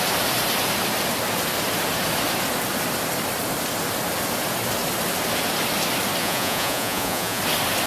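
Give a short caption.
Heavy rain pouring down as a steady, dense hiss.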